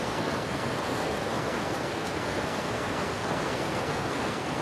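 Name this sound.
river rapids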